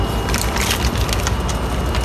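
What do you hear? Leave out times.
Thin plastic bag crinkling and crackling in irregular bursts as a bundle of wires and plastic connectors is pushed into it by hand.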